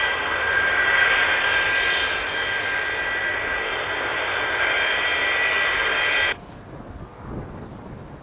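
A parked aircraft's jet engine running steadily: a loud roar with a high, steady whine. It cuts off abruptly about six and a half seconds in, leaving a low rumble.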